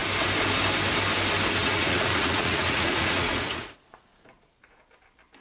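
Steady hissing rush with a faint low pulsing under it, cutting off suddenly about three and a half seconds in.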